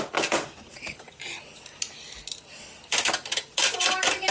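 Children's voices close to a phone microphone, mixed with sharp clicks and rustling as the phone is handled and fabric brushes against it.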